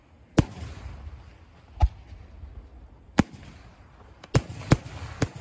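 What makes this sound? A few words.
fireworks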